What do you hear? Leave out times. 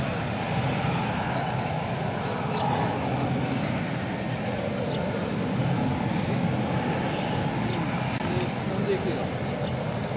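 F-16 fighter jets taxiing with their jet engines running: a steady engine noise that holds level throughout.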